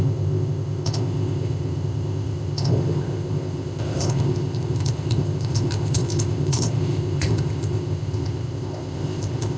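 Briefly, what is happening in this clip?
Scattered, faint clicks of a computer keyboard and mouse as text is typed and selected, over a steady low electrical hum.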